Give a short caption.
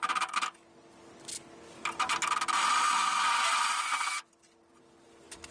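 Cordless drill with a spot-weld cutter drilling out spot welds in the steel engine-bay bulkhead of a Morris Minor, running in loud bursts with short pauses, the motor whining and the cutter chattering against the sheet metal.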